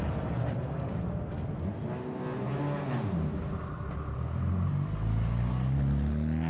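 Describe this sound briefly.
Honda Civic Type R FL5 TCR race car's 2.0-litre turbocharged four-cylinder engine pulling away and accelerating.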